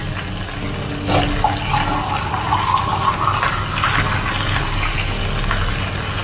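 Beef and okra in a thick chilli paste sizzling and bubbling in a nonstick wok over a gas flame, with a few light knocks, the clearest about a second in.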